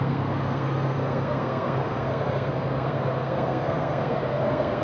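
Steady outdoor background rumble with a constant low hum and no distinct events, like distant traffic noise.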